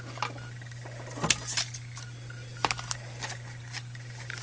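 Plastic cutting mats and a metal die being handled on a manual die-cutting machine: two sharp clacks about a second and a half apart, with a few lighter clicks, over a steady low hum.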